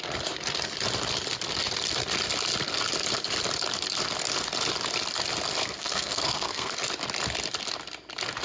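Plastic zip-top bag crinkling steadily as hands handle it.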